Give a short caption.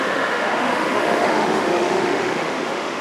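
A road vehicle passing.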